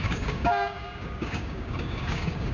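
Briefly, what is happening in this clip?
Indian Railways diesel locomotive horn sounding short multi-tone blasts.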